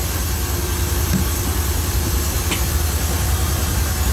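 Steady low, engine-like machine drone with an even hiss over it, and one short click about two and a half seconds in.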